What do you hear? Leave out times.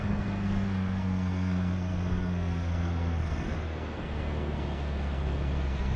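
Toyota Hilux LN167's 5L four-cylinder diesel engine revving up and down repeatedly as the 4x4 ploughs through shallow floodwater, with water splashing and spraying off the wheels.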